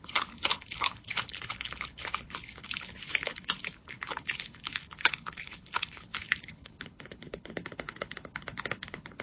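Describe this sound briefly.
Soaked, mushy bar soap being lathered into thick foam: a continuous run of wet squelches and fine crackling foam pops.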